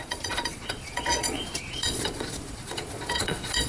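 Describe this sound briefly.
Metal tools clinking and rattling: a steel yoke puller and a large wrench being handled against the differential's pinion yoke, giving many short ringing metallic clicks.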